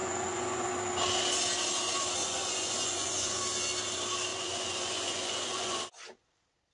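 DeWalt mitre saw running with a steady motor whine; about a second in its blade bites into a thick ash board and the sound grows louder and brighter as it cross-cuts the board's end off. The sound cuts off suddenly about five and a half seconds in.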